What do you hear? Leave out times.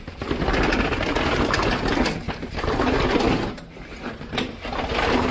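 Mountain bike rattling and clattering fast down concrete stairs: a dense chatter of tyres, chain and frame over the steps, letting up for a moment a few times.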